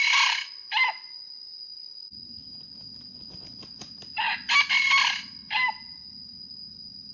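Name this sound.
rooster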